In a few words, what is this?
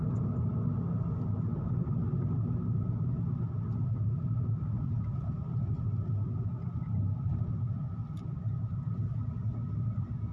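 car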